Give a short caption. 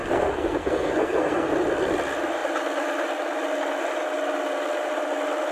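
Massey Ferguson tractor's diesel engine running steadily as the tractor, on crawler tracks, drags a rotary implement through a flooded rice paddy.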